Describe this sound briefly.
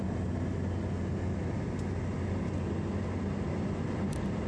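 Steady engine and tyre noise inside a moving taxi's cabin, a constant low drone with a hum underneath.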